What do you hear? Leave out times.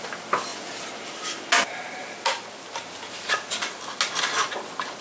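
Hands handling cables, connectors and parts inside a small-form-factor PC case.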